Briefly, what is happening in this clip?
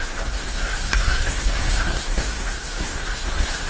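Sea kayak being paddled on calm water.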